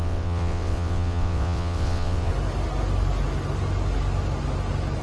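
An engine idling, a steady low rumble that holds even throughout.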